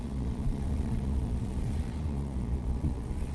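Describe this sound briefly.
Road and engine noise heard inside a car driving on a rain-wet road: a steady low rumble.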